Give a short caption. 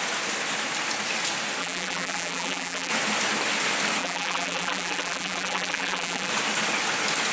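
Steady rain falling on wet paving stones, with scattered single drops ticking close by.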